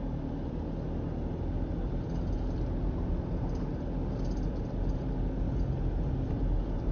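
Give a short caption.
Car driving on a rough, patched lane, heard from inside the cabin: a steady engine and tyre rumble.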